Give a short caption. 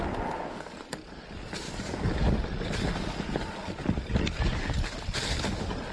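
Mountain bike ridden fast down a rough dirt singletrack: wind rushing over the microphone with a steady rumble of tyres on the trail and repeated clattering knocks from the bike over bumps.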